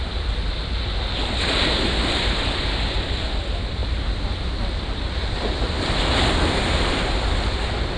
On the coast, Sound of the waves
Liouciou Township, Pingtung County, Taiwan, 1 November 2014